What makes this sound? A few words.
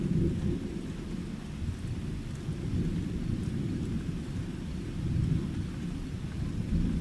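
thunder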